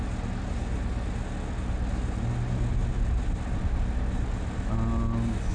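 Steady background hum and hiss, with a short voiced sound about four and a half seconds in.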